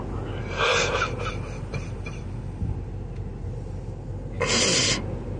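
A man crying: a wail trails off and falls in pitch at the start, then a short breathy sob about half a second in and a longer gasping breath about four and a half seconds in.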